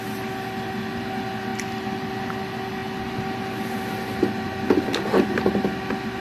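Desktop PC running as it boots: a faint steady fan hum with a low steady tone, and a few light clicks and taps about four and a half to five and a half seconds in.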